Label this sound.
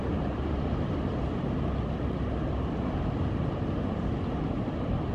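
crow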